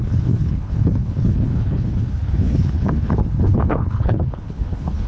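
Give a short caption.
Wind buffeting a walking GoPro's microphone: a loud, gusty low rumble that rises and falls throughout.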